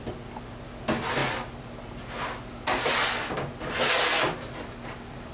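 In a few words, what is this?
painting knife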